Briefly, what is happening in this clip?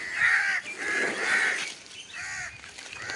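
A flock of crows cawing over and over, many harsh calls following and overlapping one another.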